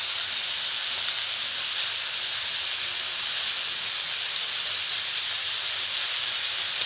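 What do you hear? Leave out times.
Sliced bitter gourd, tomato and onion sizzling steadily in an oiled frying pan: a constant high hiss of the vegetables sautéing.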